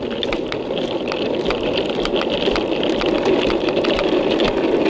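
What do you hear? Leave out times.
Classic luge board's urethane wheels rolling on asphalt, with wind rushing over the helmet-mounted camera.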